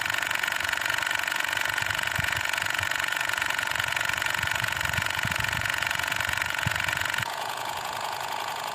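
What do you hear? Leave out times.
Miniature diesel water pump model running with a steady, high-pitched whir from its small motor.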